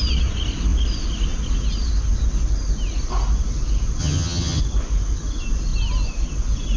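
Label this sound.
birds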